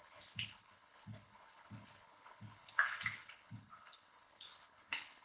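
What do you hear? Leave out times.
Potato and rice-flour cakes frying in hot oil: a steady sizzle with many irregular crackles and pops.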